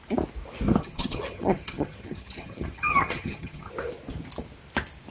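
25-day-old puppies wrestling and mouthing each other: faint scuffling and small puppy noises, with one short high squeak about three seconds in and a sharp click near the end.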